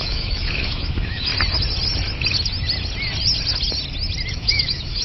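Birds chirping, many short repeated notes, over a steady low rumble of outdoor noise.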